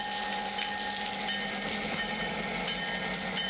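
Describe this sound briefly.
EMD GP7 diesel locomotive running as it moves slowly past with a tank car: a steady engine hum over rainfall.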